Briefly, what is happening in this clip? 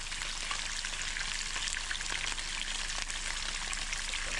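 Small whole mojarras (tilapia) frying in hot oil: a steady, dense crackling sizzle.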